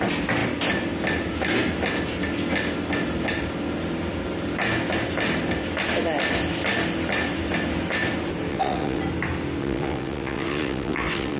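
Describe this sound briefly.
Chef's knife chopping vegetables on a plastic cutting board.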